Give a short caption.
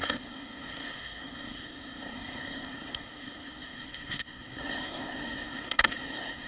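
Dirt bike engine running at low revs.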